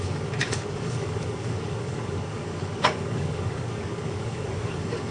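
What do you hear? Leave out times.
Plastic supplement bottle being handled: a quick run of light clicks as the cap is closed.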